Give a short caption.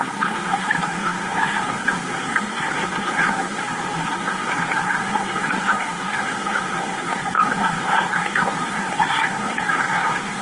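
Underwater ambience heard through a GoPro in its waterproof housing.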